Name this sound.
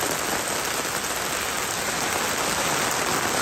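rain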